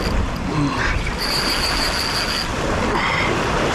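Sea surf washing around rocks, with wind on the microphone. A thin, high, steady whine comes and goes in short stretches, and a brief sharper noise comes about three seconds in.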